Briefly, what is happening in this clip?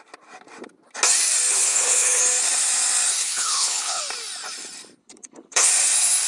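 Electric sliding mitre saw cutting wooden boards: five loud runs, each starting abruptly and winding down with a falling whine. Before them come light taps and knocks of boards being handled.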